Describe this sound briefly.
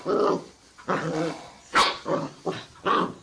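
A dog growling in irregular stretches that rise and fall in pitch.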